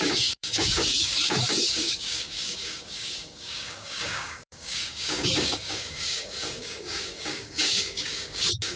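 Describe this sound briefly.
Cloth duster wiping a chalkboard.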